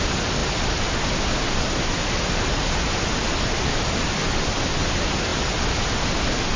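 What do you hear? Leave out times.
Steady, even rush of a large waterfall's falling water, unchanging throughout.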